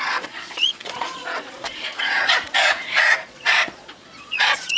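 Chickens squawking in a run of short, loud calls as they are held in people's hands, with a few brief high chick peeps in between.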